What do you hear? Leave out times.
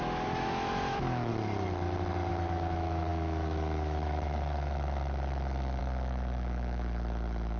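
Sport exhaust of a 2003 Porsche 911 Carrera 4's 3.6-litre flat-six, heard close at the tailpipe while driving. It cruises at steady revs.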